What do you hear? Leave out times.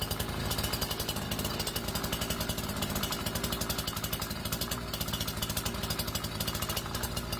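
A brush cutter's small petrol engine catches and runs steadily on the bench with its newly fitted clutch shoes spinning uncovered, no drive shaft attached. This is a test run after the clutch shoe replacement.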